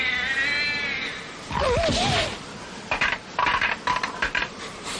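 A cat's long, wavering yowl, then a short cry with bending pitch and a rapid run of sharp cracks and knocks, like things breaking in a struggle.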